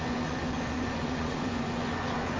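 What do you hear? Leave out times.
JR Kyushu 817 series electric train running at steady speed, heard from behind the driver's cab: the continuous rumble of wheels on track, with a steady hum held throughout.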